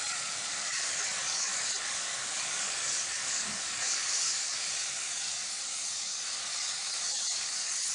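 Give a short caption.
LMS Black Five 4-6-0 steam locomotive 45212 arriving slowly with its cylinder drain cocks open, giving a loud, steady hiss of venting steam that starts suddenly.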